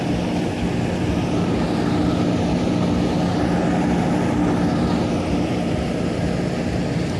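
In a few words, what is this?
machine hum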